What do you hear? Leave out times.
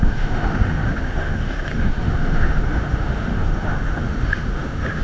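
Kayak paddles splashing through the sea in irregular strokes, with water washing against a tandem sit-on-top kayak's hull, over a steady low rumble of wind on the microphone.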